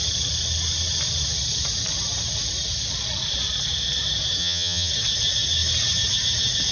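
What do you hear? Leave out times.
Steady high-pitched insect chorus droning without a break.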